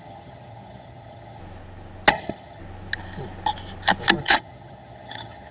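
A single shot from a CZ 457 .17 HMR bolt-action rimfire rifle, a sharp crack with a short echoing tail, followed about a second later by a quick run of five or six metallic clicks over a second and a half as the bolt is worked to chamber the next round.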